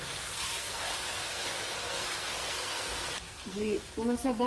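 Onions frying and sizzling in oil and a little water in an aluminium pot, stirred with a wooden spoon. The sizzle cuts off suddenly about three and a half seconds in, and a person starts speaking.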